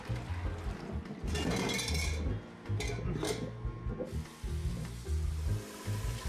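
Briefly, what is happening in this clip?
Water splashing and dripping in a sink as handfuls of boiled wild greens are lifted out of their cooking water into a plastic colander and squeezed, in several short bursts.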